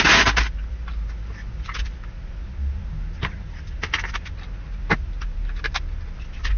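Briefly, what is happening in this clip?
Hands rummaging through loose Lego pieces in a clear plastic storage tub, a dense clattering rattle of small plastic bricks being stirred.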